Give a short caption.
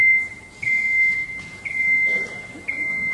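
Heart monitor beeping with each heartbeat.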